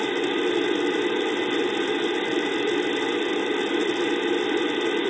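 Steady static hiss from an RTL-SDR receiver in narrow-band FM on 145.800 MHz with squelch off: the ISS downlink carrier has dropped between transmissions, leaving only open-channel noise.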